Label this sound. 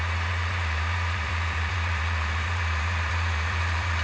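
tractor engine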